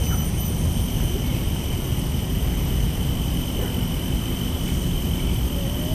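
Tropical garden ambience: insects keeping up a steady, high, unbroken drone over a constant low rumble.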